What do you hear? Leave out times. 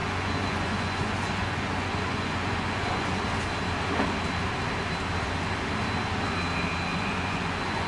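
Running sound inside a JR West 223 series 2000-subseries electric multiple unit motor car: a steady rumble of wheels and traction gear with a low hum and a faint high steady tone.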